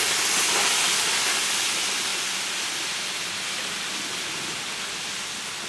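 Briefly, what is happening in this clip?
Loud hiss of steam that starts suddenly and slowly dies away.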